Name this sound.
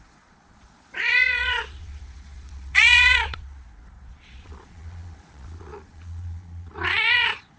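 cat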